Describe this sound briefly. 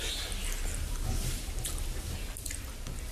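Small birds chirping repeatedly in the background, over a steady low hum. Scattered light clicks and crackles come from fingers gathering rice on a banana leaf.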